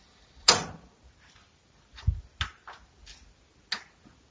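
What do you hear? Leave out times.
Clicks and knocks from the plastic front-panel buttons and casing of an Aiwa TV/VCR combination set being pressed by hand.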